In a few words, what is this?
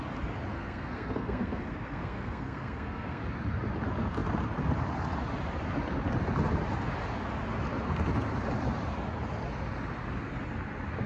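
road traffic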